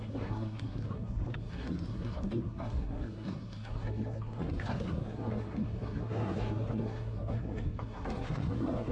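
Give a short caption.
A boat's motor idling with a steady low hum, while water splashes and slaps irregularly against the hull.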